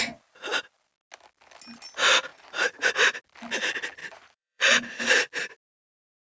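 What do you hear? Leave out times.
A man crying: a dozen or so short sniffs and gasping, shaky breaths, with no words.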